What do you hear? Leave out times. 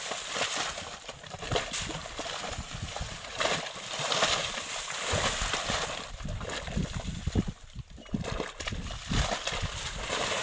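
Loud honking animal calls.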